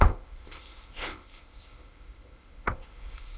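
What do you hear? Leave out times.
Cold-process soap loaf being cut and handled on a wooden board.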